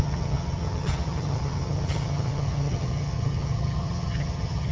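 Off-road 4x4 vehicle's engine running at a steady low speed, a low even drone, with two faint clicks about a second apart.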